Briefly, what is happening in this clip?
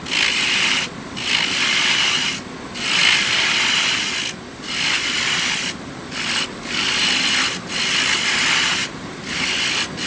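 A lathe tool cutting a spinning segmented wooden bowl blank.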